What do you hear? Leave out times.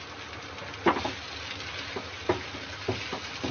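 Paneer cubes sizzling in a frying pan while a spatula stirs them through, with a steady hiss of frying.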